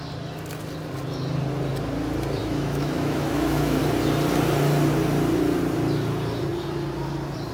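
A motor vehicle passing by: a steady engine hum with road noise that grows louder to a peak about halfway through, then fades away.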